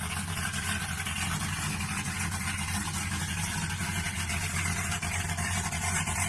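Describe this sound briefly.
Lifted square-body Chevrolet pickup's engine idling steadily, its sound mostly low-pitched and unchanging.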